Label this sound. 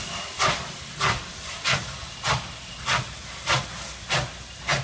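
steam locomotive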